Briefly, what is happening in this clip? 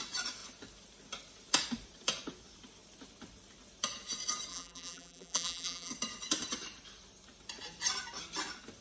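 Metal utensils clinking and scraping against a frying pan in irregular taps as zucchini slices are turned one by one, with the slices sizzling in the pan.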